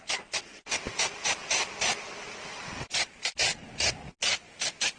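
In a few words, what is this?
spray can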